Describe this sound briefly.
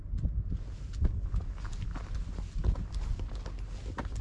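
Footsteps crunching on a stony dirt path, an irregular run of short steps, over a steady low rumble.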